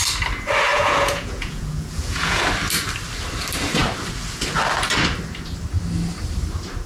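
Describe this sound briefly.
Hand tools working the connecting-rod cap bolts of a 5.3 L LS V8 block: a series of short metallic rattles and sharp clicks from a ratchet and torque wrench being set and pulled on the bolts.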